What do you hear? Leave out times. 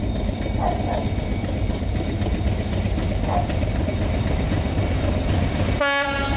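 Vietnam Railways D12E diesel locomotive approaching and passing with a freight train, its engine rumble growing louder as it nears. Its horn sounds repeatedly.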